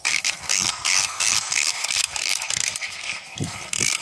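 Rapid, irregular rattling and scraping close to the microphone while a hooked fish is being hauled in, the sound of the phone being jostled and rubbed during the fight.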